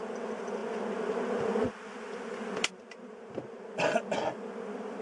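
Many honeybees buzzing around and on a beekeeper, a steady drone that eases off about two seconds in. A sharp click comes near three seconds, and a short breathy noise about four seconds in.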